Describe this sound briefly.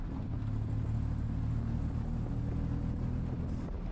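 Tuk-tuk engine running loudly under way.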